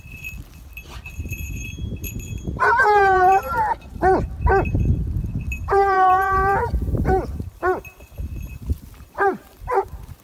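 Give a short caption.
Dog giving tongue in a string of cries.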